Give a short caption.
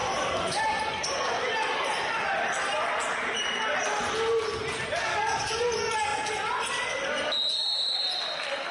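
A basketball dribbling on a hardwood gym floor during live play, with players' voices echoing in the gym.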